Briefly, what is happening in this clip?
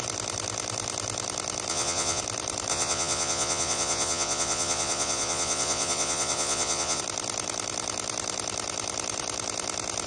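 Sony A7 IV mechanical shutter firing a long continuous high-speed burst: a rapid, even, unbroken stream of shutter clicks.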